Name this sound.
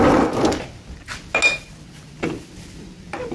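lathe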